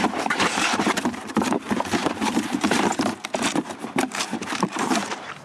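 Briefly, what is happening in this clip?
Cardboard shipping boxes handled up close: dense, rapid rustling, scraping and knocking of cardboard.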